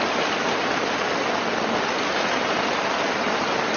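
Heavy rain falling steadily on a tarp shelter overhead: an even hiss with no breaks.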